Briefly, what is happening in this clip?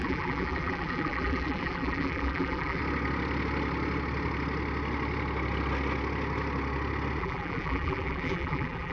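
Diesel farm tractor engine running steadily under load as it drives a rear-mounted rotary tiller through tall grass and soil.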